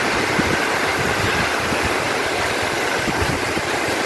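Small waves washing and breaking in the shallows as a steady rushing noise, with an uneven low rumble from wind on the microphone.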